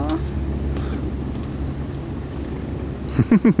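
A low, steady outdoor rumble, with a brief voice at the start and a person's voice in several short, loud bursts near the end.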